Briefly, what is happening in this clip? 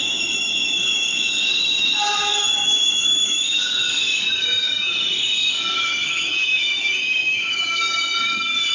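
A steady low station rumble.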